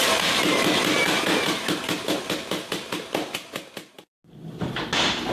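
Metal meat mallet pounding Oreo cookies wrapped in aluminium foil on a stone countertop to crush them into crumbs: a quick, even run of blows, about five a second, growing fainter, then after a brief pause two more blows near the end.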